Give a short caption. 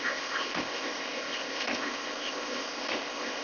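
A steady, high-pitched chorus of insects, with sharp irregular knocks, like chopping or striking wood.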